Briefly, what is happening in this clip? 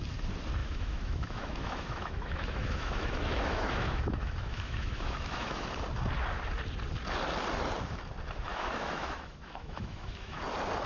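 Wind buffeting the microphone while skiing downhill fast.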